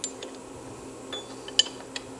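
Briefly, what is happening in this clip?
Light metallic taps and clinks at irregular intervals as a milling-machine vise is bumped into alignment on the table, over a steady hum.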